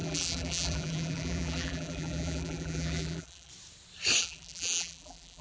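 A steady low hum stops abruptly about three and a half seconds in. Then come two short, sharp breaths from a person, about half a second apart.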